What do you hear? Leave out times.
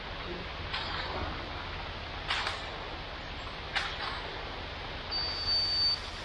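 A ready-mix concrete truck's diesel engine runs steadily at the pour, with a few sharp knocks and clatters of tools and distant voices of the crew.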